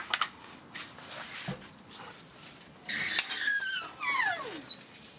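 Floor jack being worked by its handle under a car: a few metal clicks and knocks, then, about three seconds in, squeaks sliding down in pitch.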